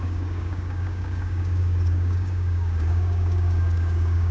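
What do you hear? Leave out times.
Diesel engine of heavy earthmoving machinery running with a deep, steady hum, its revs dipping and picking up again a few times.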